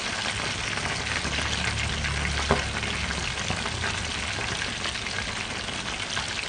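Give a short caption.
Chicken halves deep-frying in a wok of hot oil: a steady, dense sizzling crackle as the skin fries crisp.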